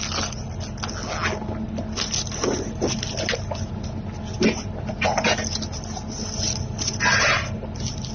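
Irregular bursts of rustling and crackling handling noise, strongest in the highs.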